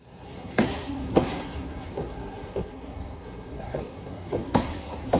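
Passenger train carriages rolling past, steel wheels clacking over rail joints: two pairs of sharp clacks about four seconds apart, with lighter knocks between, over a steady rumble.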